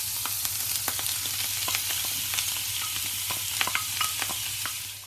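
Sliced mushrooms sizzling in hot olive oil in a frying pan: a steady hiss broken by scattered small pops and clicks. The sizzle cuts off suddenly near the end.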